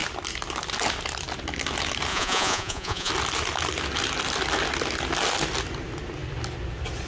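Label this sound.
plastic bag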